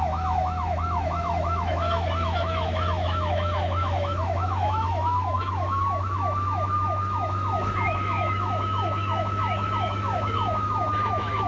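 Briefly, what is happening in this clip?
Fire and rescue response vehicle sirens running.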